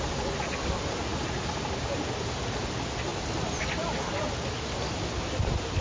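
Insects stridulating in a steady, high-pitched, continuous buzz, with a few faint short chirps now and then.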